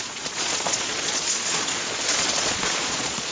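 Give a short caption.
Leaves and branches rustling and scraping close against the microphone as someone pushes through dense brush.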